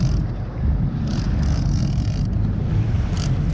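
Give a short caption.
Wind buffeting the action camera's microphone on a boat at sea.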